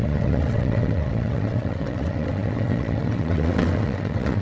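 Engine and road noise heard from inside the cabin of a moving vehicle: a steady low drone.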